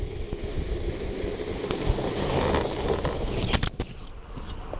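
Street luge rolling fast over asphalt: steady wheel rumble and wind rush on the helmet-mounted microphone. A few sharp clicks come just before four seconds in, after which the noise drops as the luge slows.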